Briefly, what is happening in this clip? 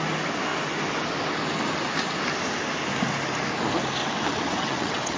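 Steady rushing background noise with a faint low hum, and a few small splashes and knocks as a large redtail catfish is handled in a landing net at the water's edge.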